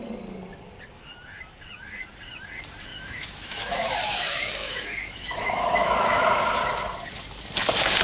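African elephant trumpeting in a threat display at lions: a rising call about three and a half seconds in, a long held trumpet soon after, then a harsher, noisier blast near the end.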